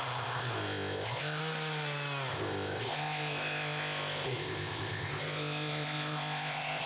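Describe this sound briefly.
Two-stroke chainsaw running at high revs while cutting into a tree trunk.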